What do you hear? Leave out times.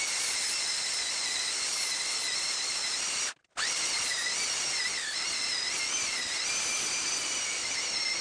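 Handheld electric diamond core drill, water-fed, grinding a hole into a soft rock wall: a steady high whine with a wavering squeal. It breaks off abruptly a few times.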